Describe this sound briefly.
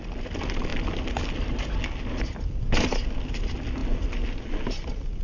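Mountain bike riding down a dirt singletrail: steady tyre noise and a low rumble, with the chain and frame rattling and frequent sharp knocks and clatters as the bike hits roots and rocks.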